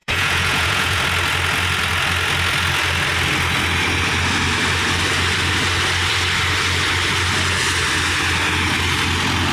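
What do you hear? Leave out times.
A tractor's diesel engine running steadily under load, driving a wheat thresher through its PTO shaft, with the thresher's drum and fan whirring and rushing over the pulsing engine note.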